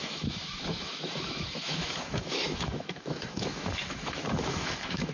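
Clicks and knocks of fishing gear being handled in an inflatable boat, a quick irregular run starting about one and a half seconds in, over a steady hiss.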